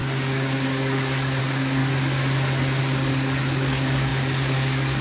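A steady low hum over an even hiss.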